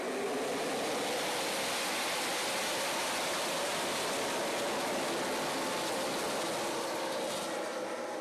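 The whole field of NASCAR Sprint Cup stock cars racing past in a tight pack on the opening lap, their V8 engines at full throttle: a loud, dense engine din that builds about half a second in and eases off near the end as the pack moves away.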